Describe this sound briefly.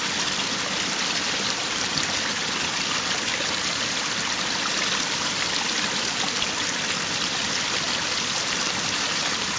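Mountain waterfall spilling down a rock face: a steady, even rushing of falling water with no change.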